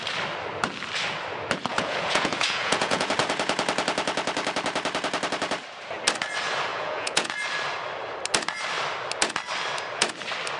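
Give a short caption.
Gunfire from semi-automatic firearms including a FosTech Origin 12 12-gauge shotgun: quick strings of single shots.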